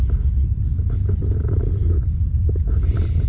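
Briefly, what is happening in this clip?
Steady low rumble of a car being driven, heard from inside the cabin: road and engine noise, with a few faint scattered clicks.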